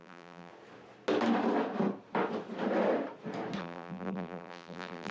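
Plastic lid being put onto a plastic bucket and pressed down: scraping and knocking of plastic on plastic starting about a second in, with the loudest push near the end.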